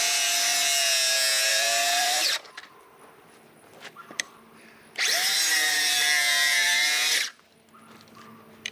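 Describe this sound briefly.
Power tool working 1-inch rough-cut siding boards in three runs.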